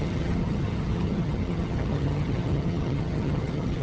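Low, steady rumble of a car driving slowly through floodwater, heard from inside the cabin. There is a single sharp click near the end.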